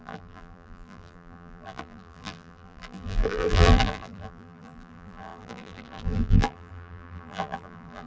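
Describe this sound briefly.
Blue tit moving about a birdhouse close to the microphone: irregular pecking taps and scratches, with about half a dozen heavier thumps scattered through.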